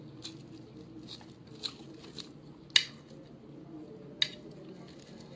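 Eating by hand at close range, rice and fried dried fish (tuyo): quiet chewing with a handful of short sharp clicks and smacks, the loudest about two and a half seconds in, over a low steady hum.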